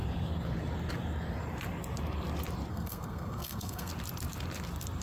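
Leashed dog walk on pavement: a steady low rumble on the microphone, with scattered light clicks and jingles of the collar and leash.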